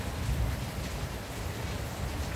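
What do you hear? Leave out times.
Steady rain falling on a tin roof.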